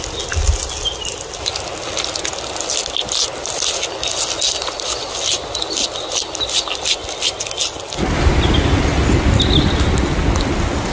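Hands pressing and rolling a raw steak stuffed with vegetables and mozzarella on a wooden board: faint, quick wet clicks and crackles. About two-thirds of the way in these stop and a steady faint hiss takes over.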